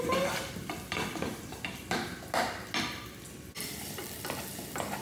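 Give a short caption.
Sliced carrots sizzling in olive oil in a saucepan while a spoon stirs them, clicking and scraping against the pot.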